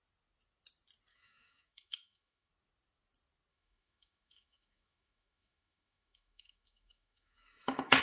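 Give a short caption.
Small, sparse metal clicks and light scrapes as a thin steel tool works inside the disassembled core of a Mottura pump-lock cylinder to free its slider packet.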